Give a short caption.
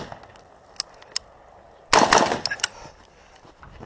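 Rifle fired rapidly in quick pairs.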